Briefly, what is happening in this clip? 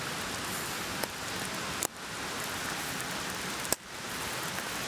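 Steady rush of flowing river water, with a few brief clicks along the way.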